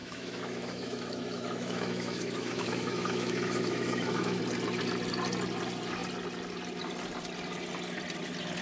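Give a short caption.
Water pouring and splashing over the baffles of a glass aquarium sump, over the steady hum of a Quiet One 2200 return pump.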